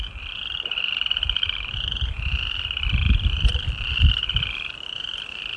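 Steady background chorus of high, rapidly pulsing trilling animal calls. About three to four seconds in come a few low thumps from the water bottle being handled and lowered.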